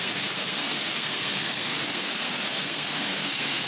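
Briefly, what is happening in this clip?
Compressed-air spray guns on an automatic spray-painting line hissing steadily as they atomize paint over rotating parts, with a faint low hum under the hiss.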